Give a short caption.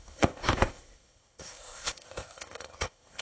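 Handling noise: a series of sharp clicks and knocks from hands moving over the opened laptop and the camera.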